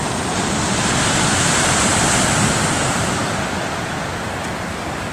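Ocean surf breaking and washing up a sandy beach, swelling to a peak about two and a half seconds in and then slowly fading.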